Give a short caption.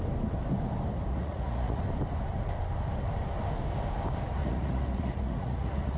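Steady wind rumble on the microphone of a camera mounted on a road bike riding at about 30 km/h, mixed with tyre noise on asphalt.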